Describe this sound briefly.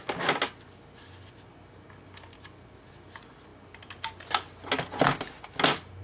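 Hard plastic clicks and knocks from handling a network cable tester and snapping RJ45 plugs into its jacks. They come in scattered groups.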